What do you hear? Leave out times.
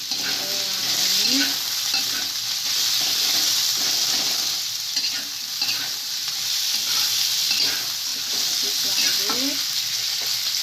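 Sliced onion, tomato and chili sizzling in hot oil in a pan, stirred with a metal spoon that clicks and scrapes against the pan again and again.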